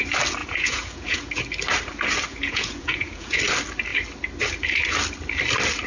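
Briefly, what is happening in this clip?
Wooden chopsticks tossing a dressed shredded cabbage and carrot salad in a glass bowl: soft, irregular crisp rustling and squishing of the wet vegetables, with scattered sharper clicks.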